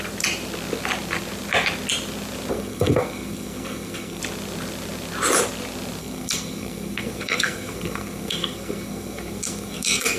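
A person chewing snow crab meat and sucking sauce from her fingers, with scattered short sharp clicks and smacks.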